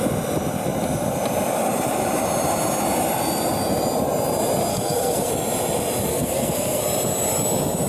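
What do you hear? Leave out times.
Jet Munt 100 model jet turbine running on the ground: a steady rush of noise with a thin high whine that climbs slowly in pitch.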